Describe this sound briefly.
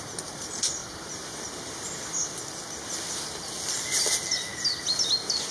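Small birds chirping and singing: a dense, continuous run of short high chirps and whistles over a low steady background noise.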